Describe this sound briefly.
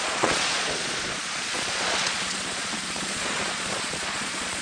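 Shallow sea water washing over wet sand at the water's edge, a steady hiss, with a few brief louder splashes.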